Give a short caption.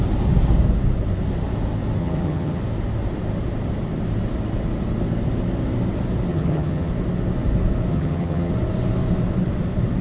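A vehicle driving along the road, heard from on board: steady engine and road rumble.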